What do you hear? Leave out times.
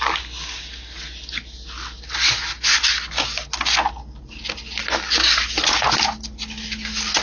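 Paper pages being leafed through and handled, rustling and crinkling in short, irregular bursts.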